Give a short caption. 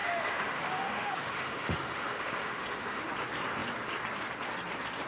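Audience applauding.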